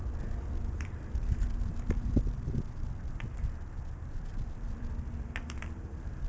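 Broken piston fragments clicking against each other and on concrete as they are handled and set down. There are a few scattered sharp clicks over a low steady rumble.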